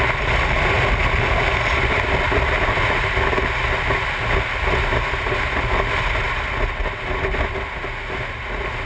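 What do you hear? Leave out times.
Motorcycle cruising at highway speed: a steady engine drone mixed with heavy wind rush on the on-bike microphone.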